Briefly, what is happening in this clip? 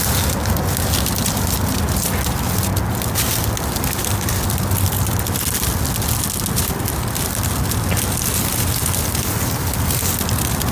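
Outdoor ambience: a steady low rumble with irregular soft crackling and ticking throughout.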